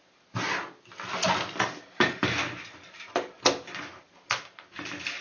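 Hands handling a metal fluorescent light fixture and its wires: a run of light clicks and knocks with rustling between them, starting about half a second in.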